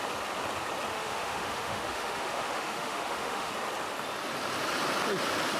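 Mountain stream rushing over rocks, a steady even rush of water that gets a little louder near the end.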